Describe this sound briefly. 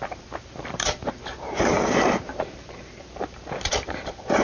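A person slurping kudzu cold noodles (chik-naengmyeon) from a bowl of broth, with chewing between.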